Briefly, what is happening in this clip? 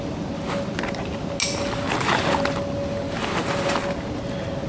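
Dry leaves rustling and crunching underfoot while a backpack is lifted and swung on, with pack fabric and straps shuffling.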